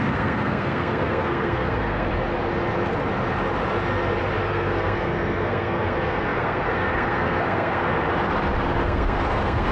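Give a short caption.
Boeing 747-200 freighter's four jet engines running in a steady roar as the airliner taxis onto the runway for takeoff.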